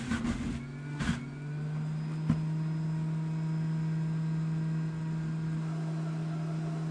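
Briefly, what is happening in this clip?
Bosch 700 W centrifugal juicer running with a steady motor hum.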